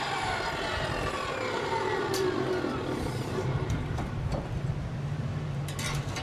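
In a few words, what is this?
chop saw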